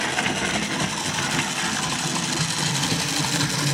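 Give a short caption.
OO-gauge model trains running on a layout: the small electric motors hum steadily and the wheels rumble along the track.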